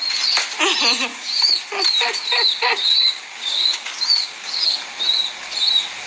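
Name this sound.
chick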